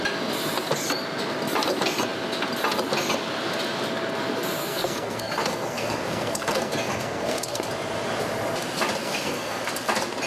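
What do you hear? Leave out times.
Automated oil filter production-line machinery running, a continuous clatter of many small clicks and knocks.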